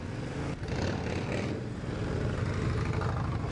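Yamaha MT-07's parallel-twin engine running as the bike rides along, with a low steady pulse and rushing noise. Its pitch rises near the end as it accelerates.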